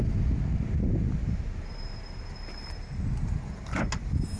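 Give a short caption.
A low, uneven rumble.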